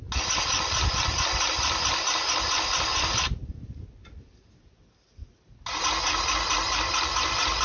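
A powered grease gun's motor running in two trigger bursts of about three seconds each, pumping grease into the tractor's grease fittings. Each burst is a dense, even buzz that starts and stops abruptly.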